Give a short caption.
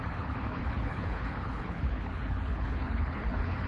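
Steady low rumble of outdoor background noise with a faint hum.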